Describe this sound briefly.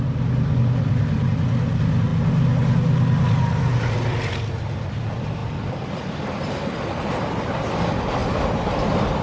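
WDG-4G diesel-electric locomotive hauling a container freight train.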